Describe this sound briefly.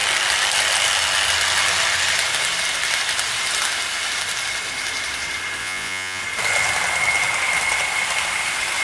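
OO gauge model locomotives running on a layout: a steady high electric motor whine over the rush of metal wheels on the track, swelling and easing as trains pass close.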